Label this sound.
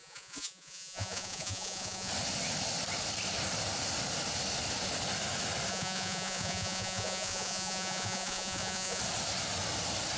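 diesel burner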